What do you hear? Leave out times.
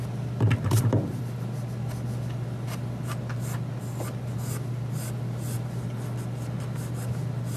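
Pencil sketching on drawing paper: faint, light scratching strokes.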